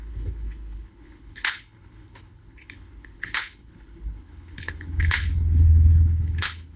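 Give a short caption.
Sharp plastic clicks and taps from a bootleg Doom Geats Raise Buckle toy being handled.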